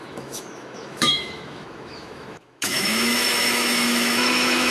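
Electric mixer grinder starting up about three seconds in and running steadily, grinding soaked ragi (finger millet) with a little water in its steel jar. Before it, a single metallic clink about a second in.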